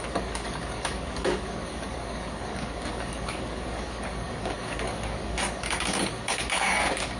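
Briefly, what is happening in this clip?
Irregular clusters of plastic clicks and knocks from an HP Officejet 7612 printer's side cover being pried and pulled at. The cover is still held by one screw that has not been removed.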